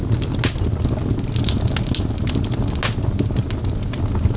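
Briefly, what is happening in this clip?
Fire burning in a fireplace: a steady low rumble with a handful of sharp crackles and pops.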